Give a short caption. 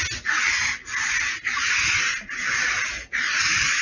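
Trading cards being handled on a tabletop.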